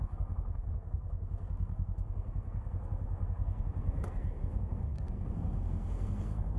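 Small single-cylinder motorcycle engine idling steadily close by, its firing pulses fast and even, with a light click about four seconds in.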